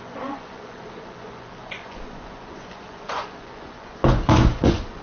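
A G36C replica rifle set down on a tabletop close to the microphone: a cluster of loud, sharp knocks near the end, after a few faint clicks of handling.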